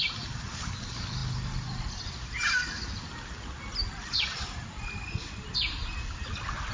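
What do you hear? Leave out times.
Outdoor birdsong ambience.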